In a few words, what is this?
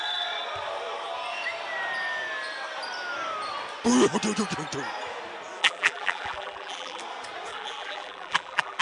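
basketball bounce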